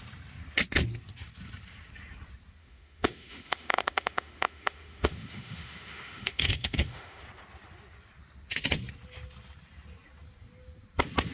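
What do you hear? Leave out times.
Aerial firework shells bursting overhead.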